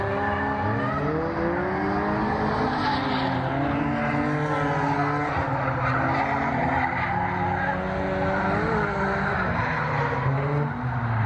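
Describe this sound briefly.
Drift cars on track: engines revving up and falling back again and again, over a steady hiss of sliding tyres.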